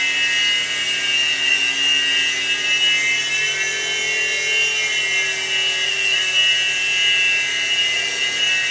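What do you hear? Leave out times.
Revell Rotobot 3-channel micro RC helicopter in flight: its small electric rotor motors give a steady high whine that wavers slightly in pitch as the throttle is worked.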